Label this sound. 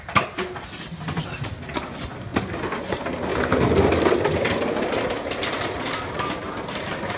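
skateboard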